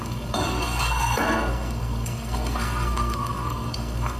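A metal utensil scraping and clanking against a cooking pan: a ringing scrape about half a second in, ending in one sharp clank, over a steady low hum.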